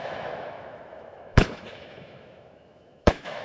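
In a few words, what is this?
fireworks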